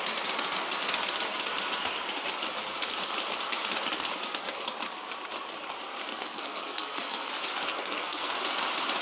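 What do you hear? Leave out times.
LGB G-scale model train running on its track, heard from on board: a steady rolling rattle full of fine clicking from the wheels on the rail joints, with a faint wavering motor whine.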